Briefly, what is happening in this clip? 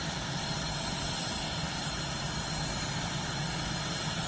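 Northrop F-5 fighter jets' turbojet engines idling, a steady high whine over a continuous low rumble.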